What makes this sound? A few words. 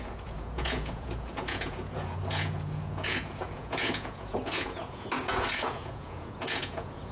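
ratchet wrench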